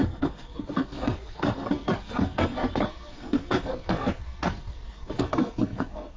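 Quick, irregular wooden knocks and clacks from a cat swatting at wooden pegs that pop up and drop back through the holes of a wooden whack-a-mole box, about three or four knocks a second.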